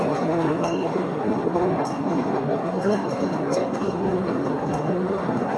City Centre, Sheffield, South Yorkshire, UK - Halloween Carousel
Halloween party in Sheffield. Carousel scarier than ever.